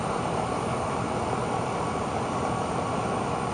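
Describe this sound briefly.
American Standard air conditioner's outdoor condensing unit kicking on as its contactor is pressed by hand.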